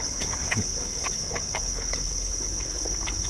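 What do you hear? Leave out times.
Insects chirring, a steady high drone.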